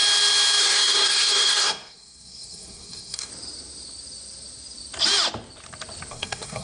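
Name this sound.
cordless drill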